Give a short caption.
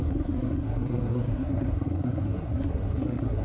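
Yamaha dirt bike engine running steadily as the bike rolls slowly, heard close up from the rider's bike, with other dirt bike engines around it.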